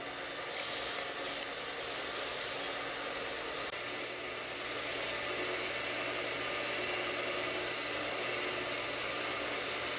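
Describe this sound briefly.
Lathe running with abrasive paper held against the spinning turned workpiece: a continuous sanding hiss over the motor's steady low hum.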